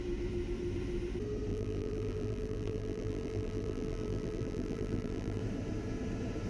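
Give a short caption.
Bell LongRanger II helicopter's turbine engine and rotor running on the ground, heard from inside the cockpit: a steady whine over a low rumble.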